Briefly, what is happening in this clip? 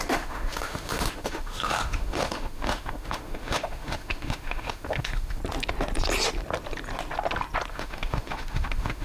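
Crunching bites and chewing, close to the microphone, of a blue watermelon-shaped treat.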